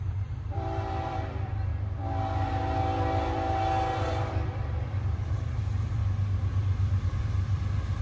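CSX diesel locomotive's multi-chime air horn sounding one short blast and then one long blast, over the steady low rumble of the passing train.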